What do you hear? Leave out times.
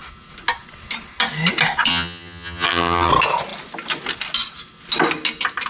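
Hand tools working on a diesel engine's turbocharger and exhaust fittings: scattered metal clicks and clinks of wrenches on bolts and parts.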